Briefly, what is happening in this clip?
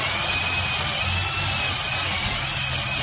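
Ryobi 18V ONE+ HP brushless compact hammer drill (RPD18C) running steadily under load, boring a hole through a wooden board with a spade bit.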